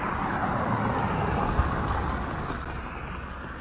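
A road vehicle passing close by, its noise swelling over the first second or two and then fading away.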